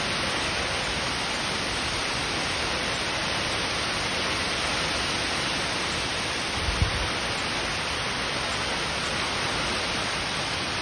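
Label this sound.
thunderstorm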